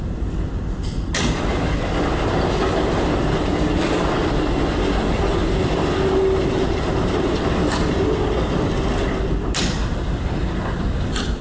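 Vertical sliding chalkboard panels being pushed along their frame: a rolling rumble that starts with a knock about a second in and runs for about eight seconds, with knocks along the way and a sharp bang near the end as a panel comes to a stop.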